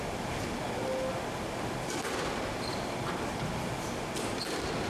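Two sharp knocks echoing around a squash court, about two and a half seconds apart, over a steady hall hiss, with a few brief high squeaks like court shoes on the wooden floor.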